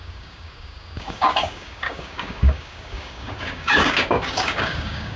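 Chickens at roost in the coop giving a few short squawks from about one and a half seconds in, the loudest near the end, with a low knock about two and a half seconds in.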